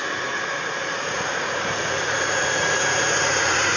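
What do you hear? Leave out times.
Radio-controlled scale Lama helicopter in flight.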